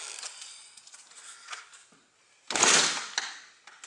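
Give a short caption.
Footsteps and small handling clicks as a person walks in through a house's back door.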